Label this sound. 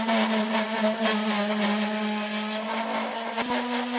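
nail gun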